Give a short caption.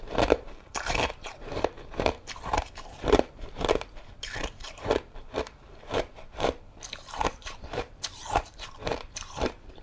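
Clear ice cubes being bitten and chewed close to the microphone: a steady run of sharp, cracking crunches.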